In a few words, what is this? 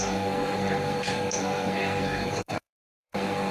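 hum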